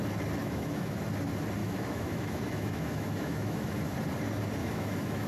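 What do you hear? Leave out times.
Industrial brush-roller potato washing machine running steadily: the even mechanical noise of its drive and rotating soft brush rollers, with potatoes tumbling over them.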